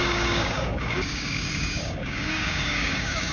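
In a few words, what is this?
RC excavator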